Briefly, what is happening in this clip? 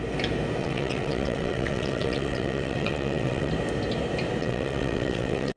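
Battered chicken pieces deep-frying in hot oil in a steel wok over a commercial gas wok burner: a steady rumble of the burner under the sizzle of the oil.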